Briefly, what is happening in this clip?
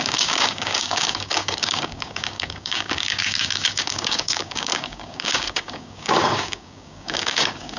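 Irregular crinkling and crackling.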